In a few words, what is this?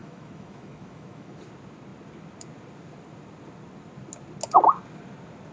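computer mouse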